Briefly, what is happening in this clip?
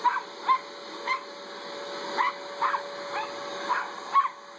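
Corded electric leaf blower running steadily with a constant whine, while a dog barks at it in short, sharp barks.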